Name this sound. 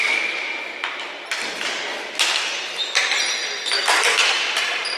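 hockey sticks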